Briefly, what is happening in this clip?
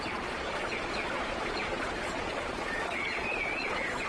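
Steady rush of running water, a stream ambience, with frequent high chirps and quick trills of small creatures calling over it.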